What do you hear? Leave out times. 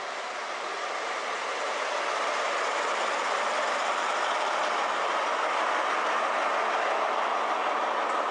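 A GWR short-set High Speed Train, Class 43 diesel power cars with Mark 3 coaches, running past close by with steady engine and wheel-on-rail noise and some clickety-clack.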